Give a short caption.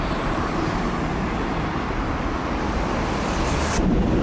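Steady city traffic noise.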